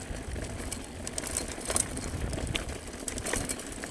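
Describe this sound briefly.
Mountain bike ridden fast down a rough dirt trail: a steady low rumble of wind on the handlebar-mounted microphone and tyres on dirt, with scattered sharp rattles and clacks as the bike hits bumps.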